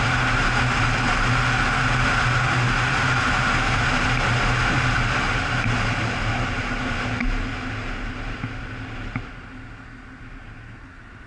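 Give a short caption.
Sport motorcycle riding on the road.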